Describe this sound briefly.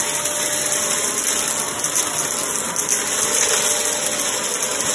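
Blue upright bagless vacuum cleaner running steadily on carpet, its motor note wavering up and down as it is pushed back and forth over small scattered debris.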